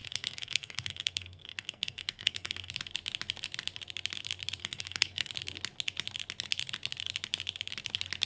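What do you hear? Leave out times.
Continuous typing on a 7V by Gok mechanical keyboard fitted with lubed new-old-stock vintage Cherry MX Black linear switches, a UHMWPE plate and GMK keycaps. The steady run of keystrokes is broken by a few short pauses.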